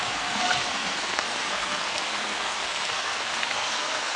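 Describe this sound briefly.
Steady rain falling on a wet platform and the sides of a standing passenger train: an even, continuous hiss of drops.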